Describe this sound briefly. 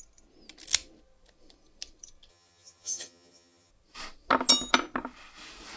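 Small brass and steel padlock parts clicking and clinking in the hands as the plug of an American Lock 1100 is pushed out of its cylinder housing with a plug follower.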